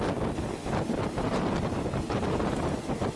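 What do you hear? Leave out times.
Passenger train running at speed, heard from an open carriage window: a steady rumble of wheels on the rails mixed with wind buffeting the microphone.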